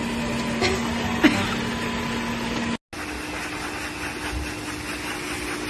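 Robot vacuum cleaner running with a steady hum, with a couple of sharp clicks as it moves. After a sudden cut, a different steady motor whir from a grooming hose held against a pug's coat.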